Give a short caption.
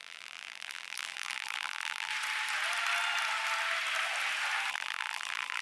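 A large audience applauding, with a few voices calling out.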